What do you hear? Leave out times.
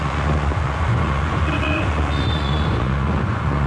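Riding a motor scooter in town traffic.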